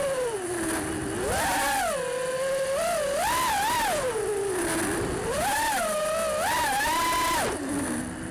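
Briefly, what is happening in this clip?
Brushless motors and propellers of an FPV quadcopter, heard from its onboard camera, whining with a pitch that rises and falls sharply and repeatedly as the throttle is punched and cut through flips and dives. A faint steady high-pitched tone runs underneath.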